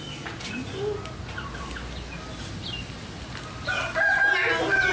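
A rooster crowing once, a long call beginning about four seconds in, with faint bird chirps before it.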